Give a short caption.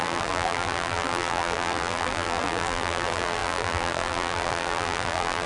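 Shallow creek running over gravel.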